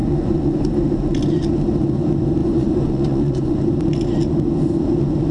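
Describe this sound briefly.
Steady drone of a jet airliner's cabin in flight: engine and airflow noise heard from a window seat, with a low hum held at one pitch.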